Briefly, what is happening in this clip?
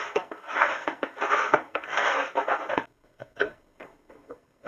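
A hand glass cutter scoring a thin sheet of glass along a wooden straightedge: a run of faint scratchy strokes.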